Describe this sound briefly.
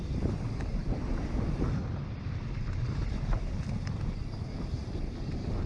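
Wind buffeting an action camera's microphone and tyres rumbling over a dirt trail as a mountain bike descends at speed, with scattered rattling clicks from the bike.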